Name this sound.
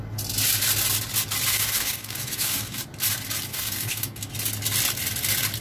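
aluminium foil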